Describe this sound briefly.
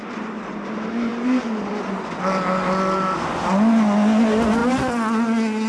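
Two rally cars, one after the other, approach and pass at speed with their engines revving hard, the pitch rising and falling through gear changes and throttle lifts.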